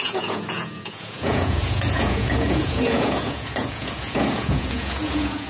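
Sliced onions and chopped garlic frying in oil in a metal kadai, sizzling steadily while a steel spatula stirs and scrapes them. The spatula clicks sharply against the pan several times.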